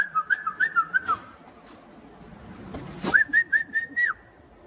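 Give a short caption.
A person whistling in short phrases.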